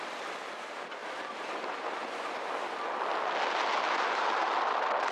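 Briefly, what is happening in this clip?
Steady rushing of wind and water aboard a moving sightseeing boat.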